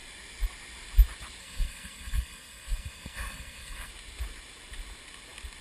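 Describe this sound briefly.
Footsteps on a trail jolting a body-worn action camera.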